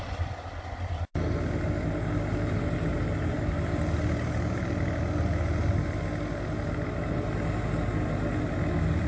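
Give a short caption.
Tractor engine running steadily, driving a wheat thresher.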